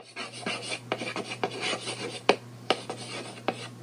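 Chalk writing on a blackboard: a run of quick scratching strokes for the first couple of seconds, then a few separate sharp taps of the chalk against the board.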